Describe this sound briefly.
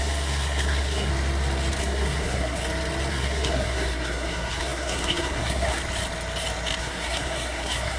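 Engine of a local passenger vehicle running steadily as it drives up a rough gravel mountain track, heard from on board: a constant low rumble with the body rattling and knocking over the bumps.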